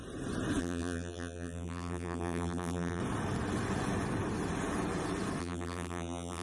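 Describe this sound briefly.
Helicopter cabin noise heard from on board: a steady, loud rush of engine and rotor noise.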